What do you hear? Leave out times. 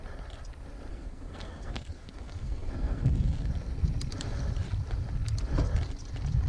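Yeti SB6 full-suspension mountain bike riding down a dirt trail strewn with dry leaves: a low wind rumble on the microphone, tyres rolling over dirt and leaves, and scattered clicks and rattles from the bike.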